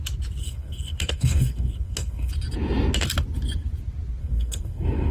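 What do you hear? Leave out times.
Allen key turning the mounting screws down into a plastic rifle forend: faint, irregular clicks and scrapes of the hex key and screws, with the screws biting into the plastic.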